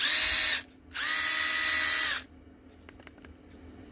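Makita 18V LXT cordless impact driver, powered by a Parkside X20 battery through an adapter, spinning freely with no load. It gives two trigger pulls: a short burst, then a longer run of about a second and a half. Each time the motor whines up to speed and winds down when released.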